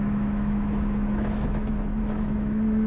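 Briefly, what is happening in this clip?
Lotus Exige engine running under light throttle.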